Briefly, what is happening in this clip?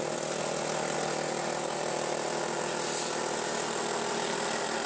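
Automatic wall rendering machine: a few knocks and clinks.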